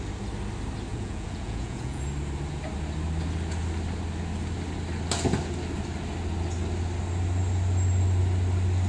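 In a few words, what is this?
road milling machine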